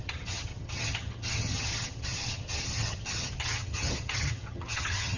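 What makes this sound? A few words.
spray can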